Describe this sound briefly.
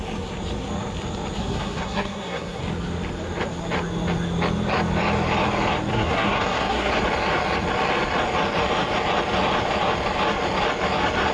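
Handheld butane kitchen blowtorch hissing steadily as its flame melts grated cheese on a foil tray of bhel, with fine crackling.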